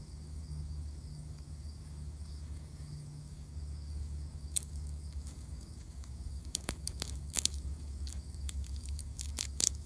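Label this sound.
leaf litter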